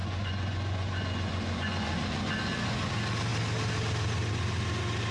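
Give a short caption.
Battery-powered toy freight train running along plastic track.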